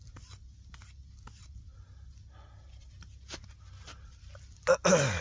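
A man's short grunting exhale, falling in pitch, together with a burst of clothing rustle as he squats down, about four and a half seconds in; before it only faint scattered clicks and crunches.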